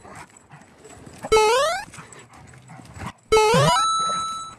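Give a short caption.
Dogs vocalising: a quick run of short yips.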